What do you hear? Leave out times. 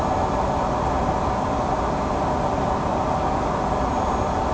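Steady cockpit noise of an Embraer 175 jet airliner in flight on approach: air rushing past the flight deck over the hum of the engines and systems, at an even loudness throughout.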